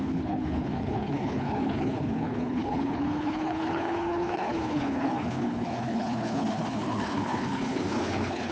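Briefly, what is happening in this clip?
Motorcycles riding past one after another, their engines revving, the pitch rising and falling as each goes by, over a continuous rumble of engines.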